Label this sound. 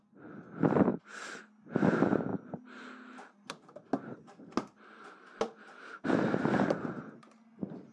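breathing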